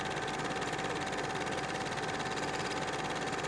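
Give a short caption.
A steady, machine-like hum with a held mid-pitched tone that does not change.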